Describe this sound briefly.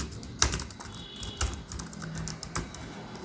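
HP Pavilion laptop keyboard keys being pressed in irregular clicks, one after another, as the keyboard is tested for keypresses that are not registering.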